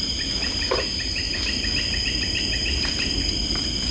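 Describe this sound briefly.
Night chorus of rainforest insects.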